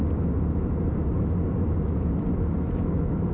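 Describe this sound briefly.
Steady cabin drone of an Airbus A321 airliner, heard from a window seat by the wing: engine noise and rushing air at a constant level, with a faint steady whine above it.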